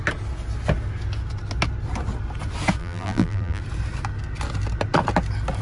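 Plastic socket-set case being unlatched and opened, with several sharp clicks and snaps, the loudest pair about five seconds in, as chrome sockets are handled. A steady low hum runs underneath.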